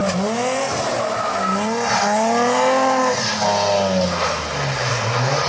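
BMW E30 rally car's engine revving hard through a tight bend, its revs rising and falling several times as it brakes and accelerates, with tyres skidding on the tarmac.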